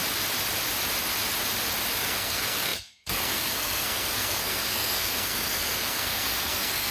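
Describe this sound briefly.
Cordless impact wrench hammering at full power on a nut tightened to 700 Nm, failing to break it loose.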